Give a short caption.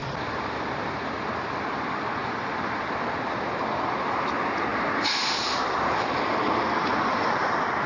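Emergency vehicles running at a roadside scene.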